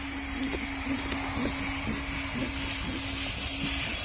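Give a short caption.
Hand-held hot-air welding gun blowing a steady hiss with a low hum under it as it heats the seam of a plastic geomembrane liner.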